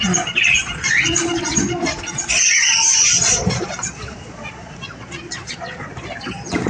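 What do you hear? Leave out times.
Quail chicks moving about in a plastic tub of grain: scattered light ticks and rustles.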